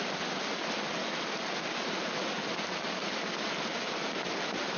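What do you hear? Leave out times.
Rain shower falling steadily as an even hiss.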